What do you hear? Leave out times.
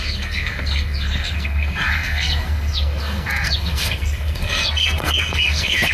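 Birds chirping and calling in the surrounding trees.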